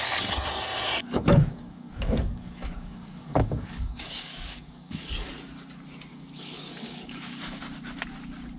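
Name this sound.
vacuum cleaner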